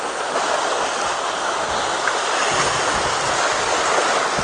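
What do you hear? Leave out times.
Sea waves washing against a rocky shore, a steady rushing wash.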